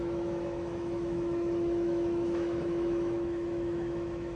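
Steady hum of factory machinery: one constant mid-pitched tone with fainter steady tones over a low hiss.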